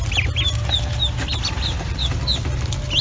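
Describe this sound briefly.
A group of Pekin ducklings peeping continuously: many short high peeps overlapping, with a few lower, longer calls mixed in now and then, over a faint steady low rumble.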